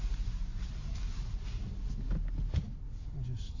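Low, steady rumble of a car moving slowly, heard inside the cabin, with a sharp knock nearly three seconds in.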